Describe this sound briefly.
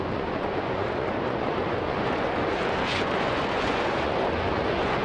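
Wind rushing over the camera microphone during a tandem parachute descent under canopy.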